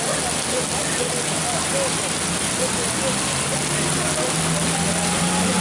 Plaza de Armas de Lima, Perú. Main square
Lima District, Peru, 18 July 2011